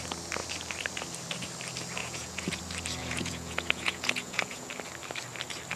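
A cat eating tuna from a bowl: close-up chewing and smacking, many quick irregular clicks a second.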